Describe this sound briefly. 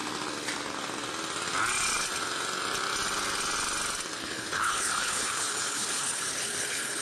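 Handheld jackhammer driving an Oz Post steel fence-post spike into the ground in several loud bursts, over a steady engine drone from the tractor. The audio runs at double speed.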